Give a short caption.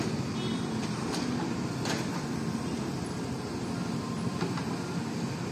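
A JCB backhoe loader's diesel engine running steadily as the machine works its bucket in a heap of earth and rubble, with scattered short knocks and clanks.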